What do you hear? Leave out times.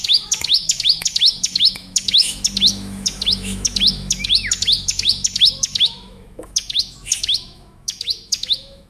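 Bar-winged prinia (ciblek) singing: long bouts of rapid, high, sharp chirps broken by several short pauses, with a few lower slurred notes between bouts.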